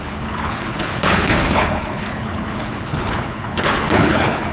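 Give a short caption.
Boxing gloves landing in sparring.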